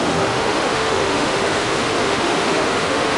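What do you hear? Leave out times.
Hardy Creek rushing fast over rocks below a footbridge: a steady, even roar of white water.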